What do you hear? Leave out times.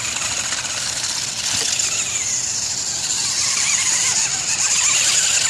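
Homemade radio-controlled 4x4 truck driving over grass.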